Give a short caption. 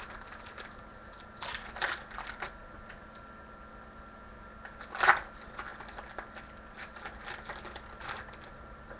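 Trading cards and their foil pack wrappers being handled: a string of light clicks and rustles as cards are flipped through.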